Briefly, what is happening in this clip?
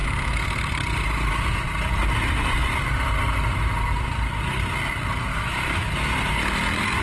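Yamaha dirt bike engine running under way on a dirt track, heard from a helmet camera with wind noise.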